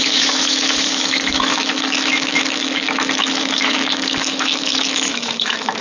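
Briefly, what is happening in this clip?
Tempura deep-frying in a pan of oil.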